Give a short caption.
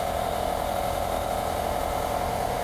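Portable 12-volt tyre inflator running steadily, its small piston compressor pumping air into a car tyre that is low on air from a slow puncture.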